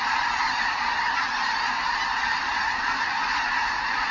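A huge flock of snow geese calling all at once, their many voices overlapping into a steady, unbroken din.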